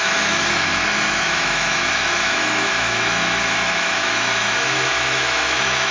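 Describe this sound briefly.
PowerJet pressure washer spraying a touchless pre-soak mist onto a trailer's doors.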